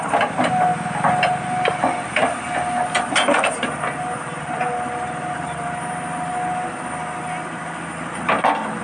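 Huina 1550 RC excavator's small electric motors whining steadily as the arm works, with several sharp wooden knocks as the log in its bucket bumps against wood and ground; the loudest knock comes near the end.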